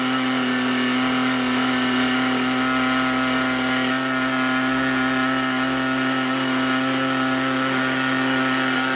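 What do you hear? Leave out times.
Small model-airplane engine of an R/C Cessna 182 running at steady high revs while it warms up from cold.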